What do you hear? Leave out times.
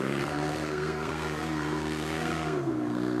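Underbone motorcycle engine revving hard over and over.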